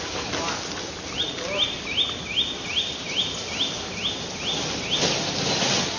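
A bird calling: a run of about ten identical quick, high notes at roughly two and a half a second, over quiet outdoor ambience. A short rustling noise follows near the end.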